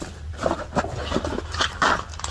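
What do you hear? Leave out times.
Product packaging being handled: crinkling and rustling of sachets and boxes, with a few sharp knocks and taps.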